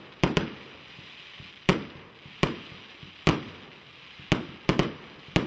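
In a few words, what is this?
fireworks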